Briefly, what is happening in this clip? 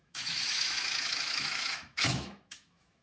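Ridgid cordless driver driving a screw into plywood.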